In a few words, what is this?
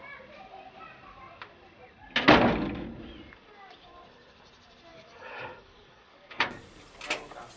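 door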